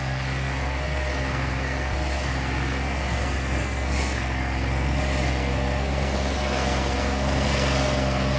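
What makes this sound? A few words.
stump grinder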